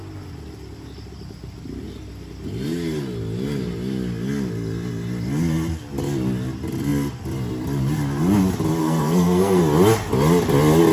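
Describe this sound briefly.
Motorcycle engine running low.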